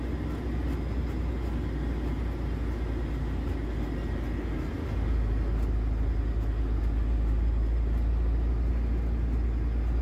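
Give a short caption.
Engine and road noise inside the cabin of a moving vehicle, a low rumble that steps up and down in level several times as the driver works the throttle.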